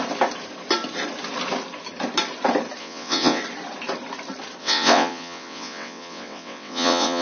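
Perforated steel spoon stirring thick korma masala in a metal pot, with irregular scrapes and knocks of metal on metal.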